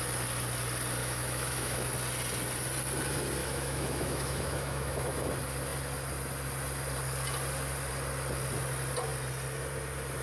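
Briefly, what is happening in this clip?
An NT30 3-ton mini excavator's engine runs steadily while the boom and bucket are worked.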